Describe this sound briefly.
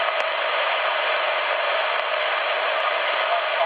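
CRT SS 9900 CB transceiver receiving single sideband, its speaker giving a steady hiss of band noise.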